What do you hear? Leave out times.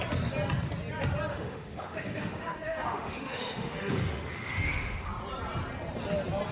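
A basketball bouncing on a hardwood gym floor during a game, with players' and spectators' voices throughout, echoing in a large gym.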